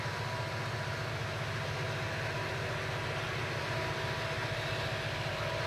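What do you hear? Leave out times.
Diesel freight locomotives running past under power: a steady low engine drone with a high, even whine on top and the rumble of the train on the rails.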